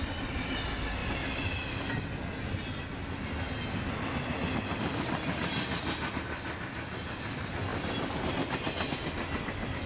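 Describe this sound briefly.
Double-stack intermodal container well cars of a CSX freight train rolling past at close range: steel wheels on rail making a continuous loud rumble.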